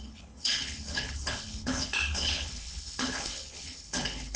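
A spatula stirring and scraping browned onions, dried red chillies and spices frying in oil in a black kadai, with a low sizzle underneath. The strokes come in a quick, uneven run of two or three a second, the loudest about half a second in.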